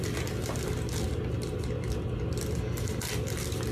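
A small plastic bag of press-on nail tips is being handled. Faint crinkling and light clicks come throughout, with a couple of sharper clicks near the end, over a low steady hum.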